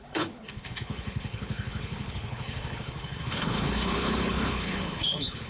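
Yamaha Fascino scooter's single-cylinder engine starting and settling into an even, fast-pulsing idle. About three seconds in, it is briefly revved, then drops back to idle.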